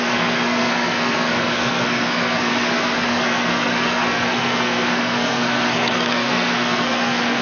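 Electric floor fan running on power from a portable battery power pack's inverter: a steady rush of air with a steady low hum under it.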